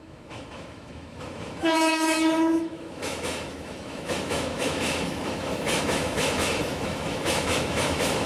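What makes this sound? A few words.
train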